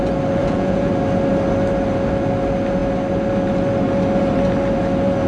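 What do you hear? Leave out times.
Caterpillar 140G motor grader's six-cylinder diesel engine running steadily under way.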